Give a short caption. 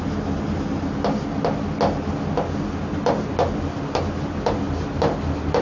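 Chalk writing on a chalkboard.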